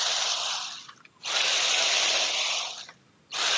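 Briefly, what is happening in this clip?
Dyson V8 Animal Pro cordless vacuum on its combination tool, running at Max power and sucking up dry cereal, pepper flakes, coffee grounds and espresso beans from a countertop.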